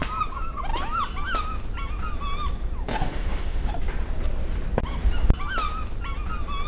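Animal calls: a rapid series of short chirping squeals, several each second, with a few sharp clicks among them.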